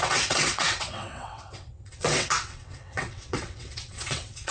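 Cardboard shipping box being handled, with packing material: a series of sharp knocks and crackles, the loudest a couple near the start and two more a little past two seconds in.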